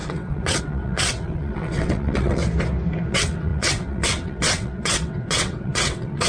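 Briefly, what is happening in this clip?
Sharpened chef's knife slicing through a sheet of glossy magazine paper, a paper test of the edge.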